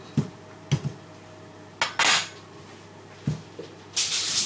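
A metal fork jabbing into a raw sweet potato on a wooden chopping board: a few sharp taps of the tines, roughly half a second apart, with one louder clack about two seconds in. Near the end, aluminium foil starts to crinkle and rustle.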